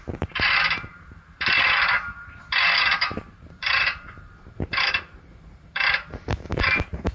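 Sound decoder of a Broadway Limited N scale RSD-15 diesel model with Paragon sound, heard through the model's small speaker while the locomotive stands still: a string of short air hisses about a second apart, with sharp clicks between them.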